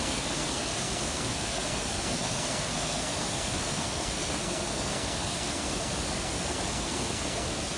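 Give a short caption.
Steady, loud rush of a river in flood pouring over a waterfall and rapids, the water high and churning.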